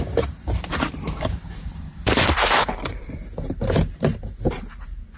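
Plastic centre-console trim of a 2012 VW Beetle being pried and pulled loose by hand and tool: a run of clicks, scrapes and knocks, loudest about two seconds in.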